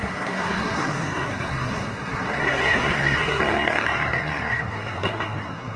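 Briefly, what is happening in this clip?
Street traffic noise: motor vehicle engines running and passing in a steady low rumble.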